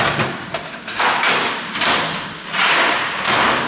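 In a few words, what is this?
sheet metal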